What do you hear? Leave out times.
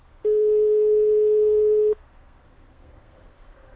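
Telephone ringback tone.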